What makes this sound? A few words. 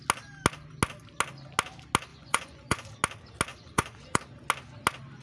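hammer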